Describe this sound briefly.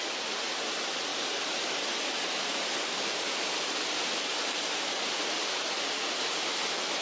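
A steady, even rushing hiss, strongest in the upper range, with no distinct events or changes.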